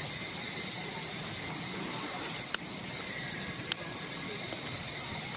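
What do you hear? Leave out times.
Steady high-pitched insect chorus.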